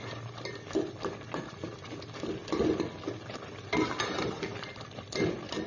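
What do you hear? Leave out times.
A metal ladle mashing and stirring carrots boiled soft in milk in a metal pot, with irregular knocks and scrapes against the pot.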